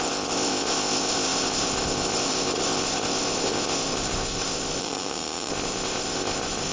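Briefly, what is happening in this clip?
MAG welding arc burning steadily with a continuous crackling hiss while a vertical-up root weld is laid on 4 mm plates at 80 amps and 5.4 m/min wire feed.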